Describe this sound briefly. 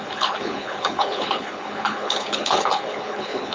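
Typing on a computer keyboard.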